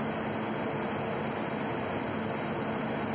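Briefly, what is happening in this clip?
Locomotive running at a standstill: an even, unchanging drone of machinery with a faint low hum.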